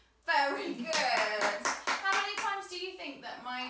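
Quick hand clapping, about five claps a second, mixed with a voice, starting about half a second in.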